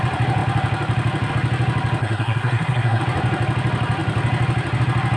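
Underbone motorcycle engine idling steadily, with a fast, even beat that does not change.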